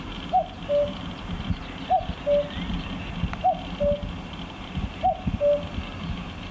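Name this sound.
cuckoo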